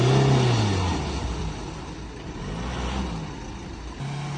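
Off-road vehicle's engine revving in mud: it revs up and falls back in the first second, revs again about three seconds in, then settles into a steady note near the end.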